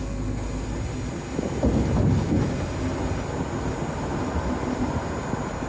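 Steady low rumble of a pickup truck, heard from its open bed, with a louder, rougher stretch about one and a half to two and a half seconds in.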